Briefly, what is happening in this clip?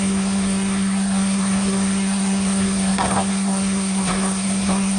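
Wooden spoons knocking lightly against metal trays as they are dipped and set down: scattered single knocks.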